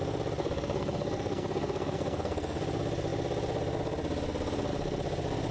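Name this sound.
motorcycle engine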